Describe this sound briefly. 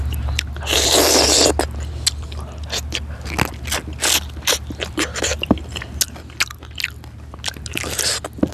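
Close-up eating sounds of a man working through a fried fish head by hand: wet mouth clicks, smacks and crunches of bone.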